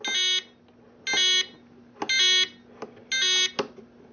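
Handheld RC airplane transmitter beeping its warning alarm just after being switched on: four short high beeps, about one a second. A faint steady low hum runs underneath.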